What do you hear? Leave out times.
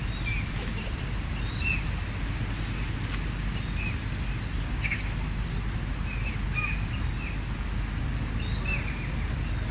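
Wild birds chirping now and then.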